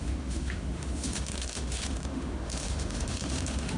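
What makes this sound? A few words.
plastic wrap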